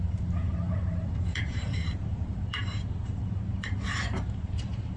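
Knife slicing through a ripe tomato in two short scraping strokes, with one sharp click of the blade or tomato against a ceramic plate between them, over a steady low background hum.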